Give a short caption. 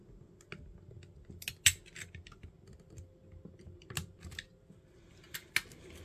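Irregular clicks, taps and light knocks from fingers, pliers and a soldering iron working on a boombox's plastic cassette deck mechanism and its wiring, with a few louder knocks.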